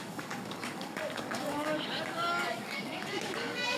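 Outdoor chatter and call-outs from players and spectators at a softball game, high young voices growing busier about halfway through, with scattered sharp knocks and one louder crack about a second in.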